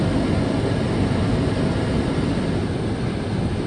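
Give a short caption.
Steady cabin noise inside a KC-10 Extender tanker aircraft in flight: an even rushing hiss with no distinct tones or knocks.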